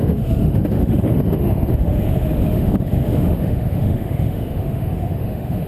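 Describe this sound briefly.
Cruiser motorcycle engine running while riding, with wind on the microphone.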